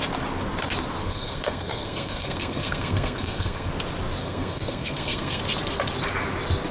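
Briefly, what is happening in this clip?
Small, irregular clicks and taps of a precision screwdriver turning small screws in a wooden box as it is handled, over a high twittering chirp that comes and goes.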